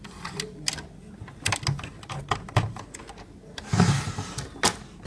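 Light, irregular clicks and taps of small plastic toy pieces and a figure being handled in a plastic playset, with a brief rustle about four seconds in and a few louder taps near the end.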